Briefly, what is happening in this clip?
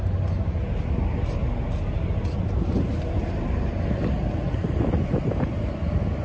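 Car ferry under way: a steady low engine rumble and rushing water, with wind buffeting the microphone.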